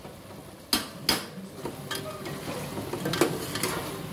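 Steel spoon stirring chicken in a metal cooking pot, clanking and scraping against the pot's sides with several sharp knocks, the two loudest about a second in.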